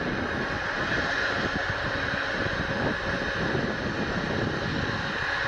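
Twin GE90 turbofan engines of a Boeing 777-300ER running steadily as the jet rolls along the runway: an even, unbroken jet noise with a faint whine in it.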